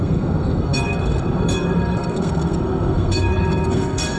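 Melbourne tram approaching over a low rumble, its warning bell rung in several quick bursts of ringing dings, warning someone standing on the tracks.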